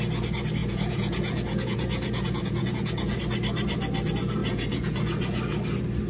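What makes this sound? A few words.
scratching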